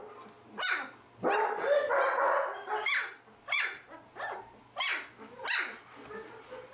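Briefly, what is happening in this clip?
Old German Shepherd dogs barking.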